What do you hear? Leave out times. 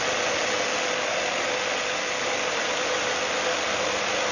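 Cordless reciprocating saws cutting through doubled-up 2x6 lumber.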